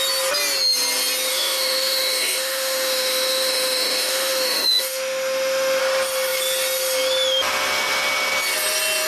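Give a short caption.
Table saw running with a steady whine, its blade cutting slots through a wooden block for a joint.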